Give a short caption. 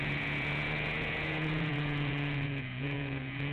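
Racing motorcycle engine at high revs, heard from a camera under the fairing with wind rush.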